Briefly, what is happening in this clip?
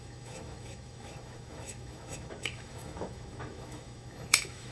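Large tailor's shears cutting through cotton shirt fabric, a run of soft, quick snips.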